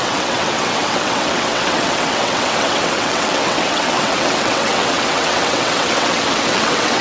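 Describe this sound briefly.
Rocky mountain stream running and splashing over stones and small cascades.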